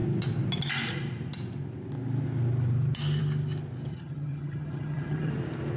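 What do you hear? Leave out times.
A metal spoon clinking against a ceramic plate of rice a few times.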